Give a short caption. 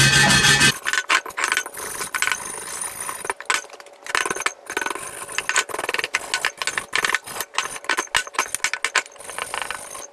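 Hand wire brush scrubbing paint that has been softened by stripper off the bare cast-iron head of an Atlas 73 drill press.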